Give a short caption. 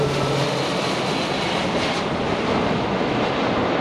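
Twin-engine jet airliner on landing approach with gear down, flying low overhead.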